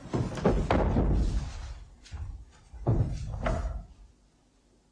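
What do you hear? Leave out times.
Heavy thumps and scuffs of feet on a wooden stage floor.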